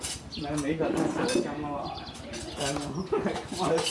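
People talking, with light clinks of a metal spoon against ceramic and enamel bowls as food is served.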